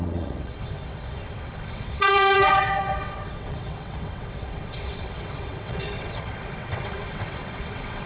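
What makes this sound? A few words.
train whistle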